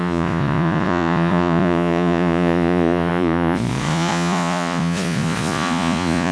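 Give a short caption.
Modified cars accelerating hard as they leave, engines revving up in several rising pulls, each broken off by a drop in pitch at a gear change.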